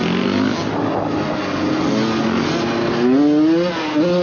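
Dirt bike engine running at high revs, holding fairly steady and then revving up about three seconds in.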